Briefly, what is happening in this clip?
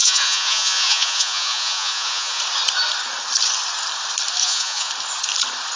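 Irregular sharp clicks and taps of greenfinches pecking at seeds on a plastic feeder tray, coming in quick runs.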